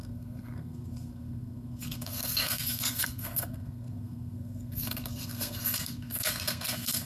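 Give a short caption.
Paper booklets and paper packaging being handled and shuffled.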